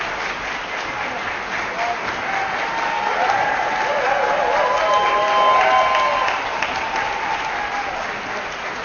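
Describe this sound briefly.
Concert-hall audience applauding steadily after an orchestral performance.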